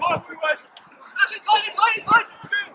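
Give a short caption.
Distant men's voices shouting calls across an outdoor rugby pitch, in two spells of short shouts with quiet gaps between; no words are clear.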